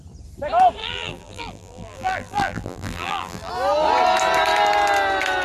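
Players on a baseball field shouting, building about three and a half seconds in into a long, loud group yell. A few sharp claps come near the end.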